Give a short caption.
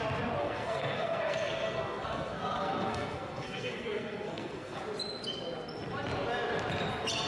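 Futsal game sounds in a sports hall with a wooden floor: voices shouting and calling out, echoing in the hall, with repeated thuds of the ball being kicked and bouncing on the floor.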